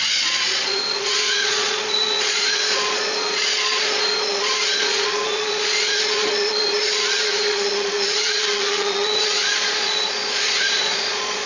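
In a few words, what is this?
robot motor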